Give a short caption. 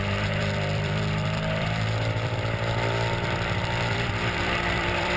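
Honda RC51's V-twin engine running at road speed, its note dropping and climbing again several times, with a steady rush of wind over it.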